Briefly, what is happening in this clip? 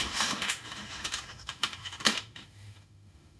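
Fingers rummaging in a small plastic box of metal track pins.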